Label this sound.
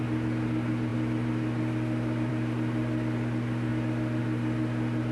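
hum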